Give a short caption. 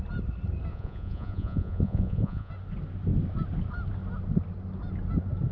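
Geese honking over and over in many short calls. Wind buffets the microphone beneath them in gusts, over a steady low hum.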